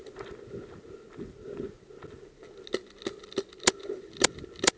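Footsteps and rustling while walking on grass. About halfway through comes an irregular run of about seven sharp clicks or snaps, the loudest near the end.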